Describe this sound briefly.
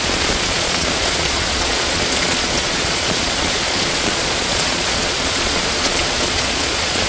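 Steady rain falling on forest foliage: an even hiss of many drops that does not let up.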